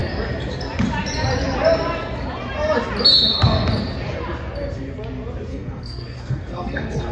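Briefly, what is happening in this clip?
Basketball game sounds in a large gymnasium: the ball bouncing on the hardwood court amid indistinct players' and spectators' voices. A few sharper knocks stand out.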